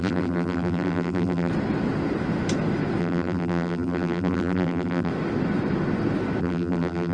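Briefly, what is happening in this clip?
Steady cabin noise of a Boeing 737-900ER in flight: the CFM56-7B turbofans and the airflow over the fuselage make an even, unchanging drone.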